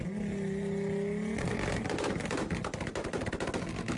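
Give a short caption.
Ford Mustang GT's V8 running at high revs on a chassis dyno, its exhaust spitting flames.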